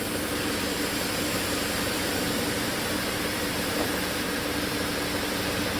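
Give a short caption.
Log band saw and sawmill machinery running with a steady, loud mechanical noise that holds level without a break.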